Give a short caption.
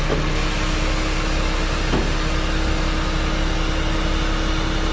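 Heavy-duty tow truck's diesel engine running steadily at idle.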